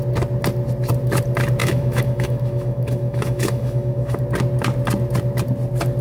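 A deck of tarot cards being shuffled by hand: a quick, steady run of soft card slaps and clicks, several a second. A faint steady low hum runs underneath.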